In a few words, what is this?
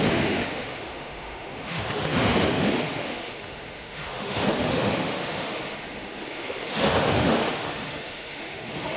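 sea waves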